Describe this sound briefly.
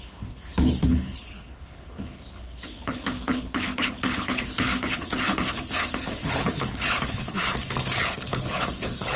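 Kitchenware being handled.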